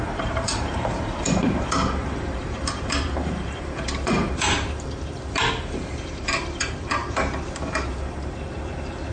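Metal tools clinking and knocking on a cast-iron strainer housing as its two bolts are worked loose: about a dozen sharp, irregular clinks, the loudest about four and five and a half seconds in, over a steady low hum.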